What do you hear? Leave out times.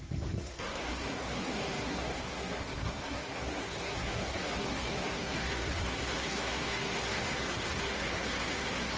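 Wind noise on the microphone.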